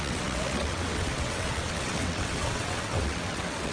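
Steady rushing of water in an amusement-park water ride's artificial rapids and falls, an even hiss with no breaks.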